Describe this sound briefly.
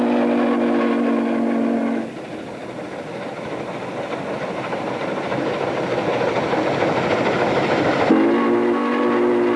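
Norfolk & Western 611's chime steam whistle, several tones sounding together, blown in long blasts with short ones between.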